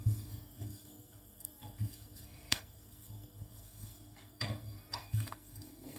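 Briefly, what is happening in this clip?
Kitchen clatter: scattered light knocks and clinks of a frying pan on a gas hob.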